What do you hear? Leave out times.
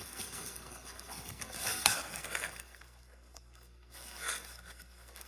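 Cardboard shipping box being opened by hand: packing tape tearing, flaps handled and packing paper crinkling, in irregular bursts of rustling and clicks.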